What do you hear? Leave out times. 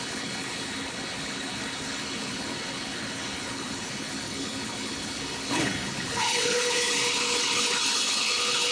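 CONTOR CTCS165 cold-saw flying cut-off machine running with a steady mechanical noise.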